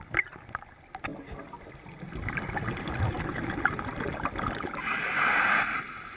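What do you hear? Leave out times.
Scuba diver breathing through a regulator underwater, heard through the camera housing.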